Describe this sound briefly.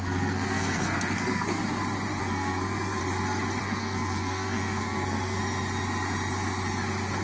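Volvo EW180 wheeled excavator's diesel engine running steadily while the machine works its boom and bucket digging.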